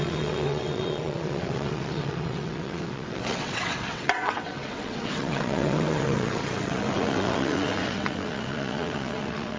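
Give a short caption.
Road traffic passing.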